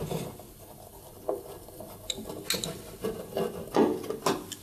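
Phillips screwdriver turning out a screw from a tumble dryer's sheet-metal back panel: small scrapes and clicks of the bit in the screw head, with two sharper metallic knocks about four seconds in.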